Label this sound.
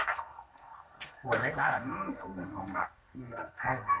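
rooster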